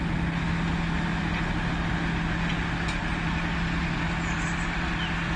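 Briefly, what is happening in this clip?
Flatbed tow truck engine idling steadily, a constant low hum.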